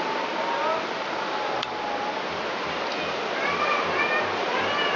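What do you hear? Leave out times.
Animal cries.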